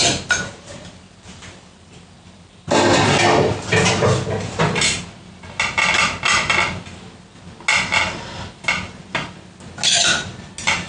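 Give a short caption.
A metal spoon scraping and clinking against the inside of a clay mortar while it stirs a pickled bamboo-shoot mixture. The sounds come in scattered short scrapes.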